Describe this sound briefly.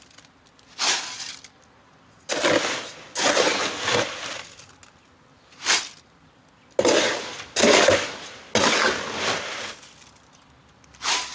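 Gravelly concrete mix being tipped into a fence-post hole, load after load: about ten separate short, rattling pours with pauses between them.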